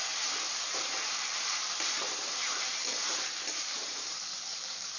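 Chopped onion, ginger-garlic paste and tomato pieces sizzle in oil in a hot pan, a steady hiss. A spatula stirs through them with soft, repeated scraping strokes against the pan.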